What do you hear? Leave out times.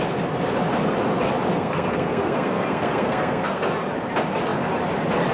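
Chicago L rapid transit train running, heard from inside the car: steady wheel and rail noise.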